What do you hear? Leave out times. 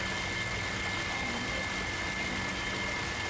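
Small battery-powered DIY water pump, a little DC motor, running steadily with a constant high whine as it pushes water through a plastic hose.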